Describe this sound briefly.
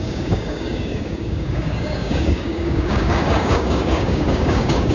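Norfolk Southern intermodal freight train passing close by.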